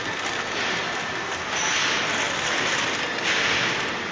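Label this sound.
paper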